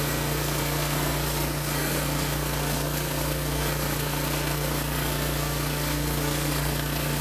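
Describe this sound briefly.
Generac 2700 PSI gas pressure washer engine running steadily under load, with the hiss of high-pressure water spraying from a rotary hard surface cleaner onto concrete.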